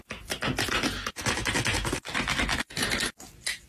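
Rapid, irregular scratching strokes of a hand tool cutting a groove into a caribou handle piece for the blade, several strokes a second, thinning out near the end.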